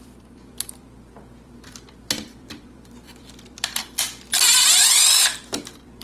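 A power drill runs for about a second, backing a screw out of the air scrubber cell's metal end plate, its pitch rising as it spins up. A few sharp clicks and taps of the metal cell and screws being handled come before and after.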